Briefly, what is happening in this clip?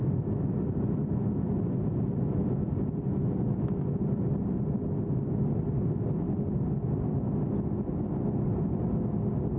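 Airbus A340-600's Rolls-Royce Trent 500 engines at takeoff power, heard inside the cabin as a loud, steady drone with a low hum and a rush of air as the jet takes off and climbs.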